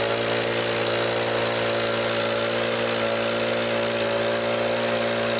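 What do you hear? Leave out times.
Stihl gas backpack blower's two-stroke engine running at high throttle while blowing snow off a path.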